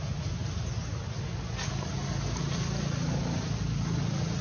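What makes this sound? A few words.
rumble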